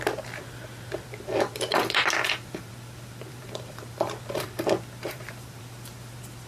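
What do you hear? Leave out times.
Scattered small clicks and rustles of hands handling materials and tools at a fly-tying bench.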